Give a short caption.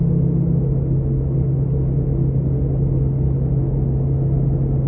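British Rail Class 158 Sprinter diesel multiple unit heard from inside the carriage at speed: a steady diesel engine drone over rumbling running noise.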